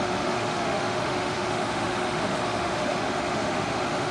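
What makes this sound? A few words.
tractor engine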